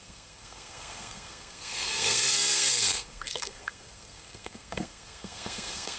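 Mute swan giving one rough, breathy call about one and a half seconds in, lasting about a second and rising then falling in pitch, followed by a few small water splashes as it moves in the shallows and a softer breathy hiss near the end.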